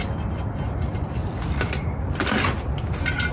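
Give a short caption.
Garden shovel blade chopping into dry soil.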